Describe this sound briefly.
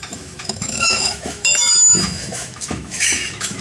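Metal clinking and tapping as lug nuts and socket tools are handled at a pickup truck's wheel, with chickens calling in the background. The loudest clatter.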